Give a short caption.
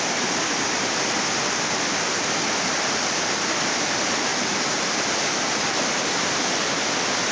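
Niagara Falls heard close up at the brink: a steady, even rush of falling water.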